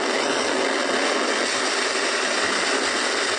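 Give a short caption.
Home theater speaker giving out a loud, steady hissing noise instead of clear sound.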